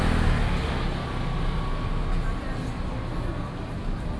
Longquan St., Da'an Dist. - walking in the Street
walking in the Street, Various shops
2 July, ~20:00